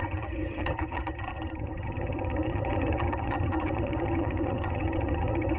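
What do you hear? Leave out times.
Ride noise of a road bicycle heard from a frame-mounted action camera: constant wind rumble on the microphone and tyres rolling on asphalt.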